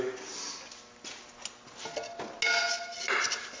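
Hard objects clattering as a pottery wheel bat is handled and set on the wheel head: several light knocks, then one sharp strike with a short ringing about two and a half seconds in, and another knock soon after.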